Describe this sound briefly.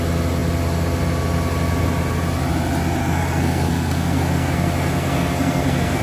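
Western Star vacuum excavation truck with a Weichai diesel engine, running steadily as a loud, even low drone with a stack of steady tones.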